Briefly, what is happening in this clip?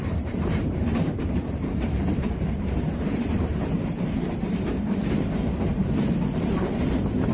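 Meter-gauge passenger train running, its wheels clicking steadily over the rail joints under a constant rumble.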